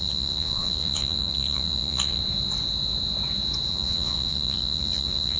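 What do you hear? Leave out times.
Steady, unbroken high-pitched insect trill on one pitch, with a few faint clicks.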